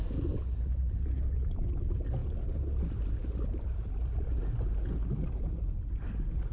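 Wind buffeting the camera's microphone in a steady low rumble, with the sea washing on the rocks beneath.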